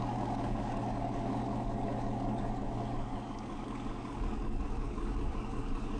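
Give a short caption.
Chevrolet Camaro SS's 6.2-litre V8 making a wide-open-throttle pull on a chassis dyno.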